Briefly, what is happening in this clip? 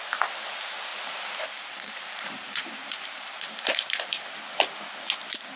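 Wood fire crackling in a steel fire ring, with about twenty sharp, irregular pops over a faint hiss.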